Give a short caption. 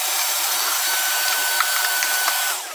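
RIDGID WD12450 12-gallon wet/dry shop vac running steadily, its hose vacuuming dust and debris off a workbench, with a few sharp ticks.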